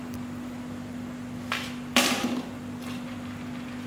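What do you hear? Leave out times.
A German Shepherd puppy knocking a bowl and plastic stool about on a marble floor.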